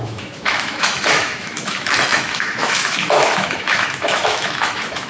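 Scattered knocks and taps, with rustling, from the parts of a carpeted cat tree being handled and fitted together. One sharper knock comes about three seconds in.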